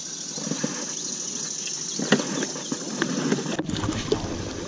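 Scattered knocks, clicks and rustling from someone moving about and handling gear in an inflatable raft, over a steady hiss, the handling getting busier from about two seconds in.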